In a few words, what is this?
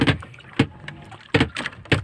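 boat handling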